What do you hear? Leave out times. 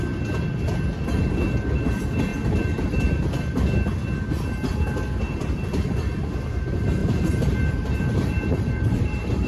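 Tank cars rolling slowly through a grade crossing, their steel wheels rumbling and clicking over the rails. A steady ringing from the crossing's warning bell sounds throughout.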